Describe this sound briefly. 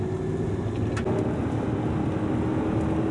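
A car driving off and running at speed, heard from inside the cabin.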